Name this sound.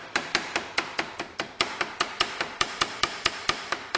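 circular saw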